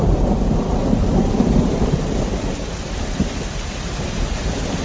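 Thunder rumbling over steady rain, the low rumble slowly dying away.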